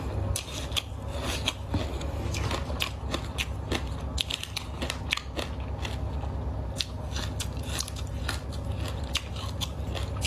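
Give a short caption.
Frozen passion fruit ice being bitten and chewed, a dense run of sharp, irregular crunching cracks, with a steady low hum underneath.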